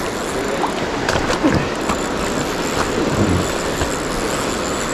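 Steady rush of flowing river water, with a few scattered knocks and splashes.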